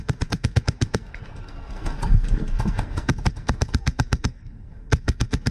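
Krytac airsoft rifle with a Wolverine Inferno Gen 2 HPA engine firing full-auto as suppressing fire. A long stream of sharp shots at about ten a second runs for nearly five seconds, then after a short pause a second burst of about a second follows. A dull thump comes about two and a half seconds in.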